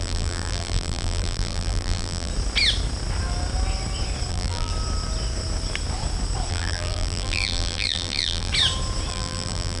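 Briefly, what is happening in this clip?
Steady high-pitched insect drone, with birds calling over it.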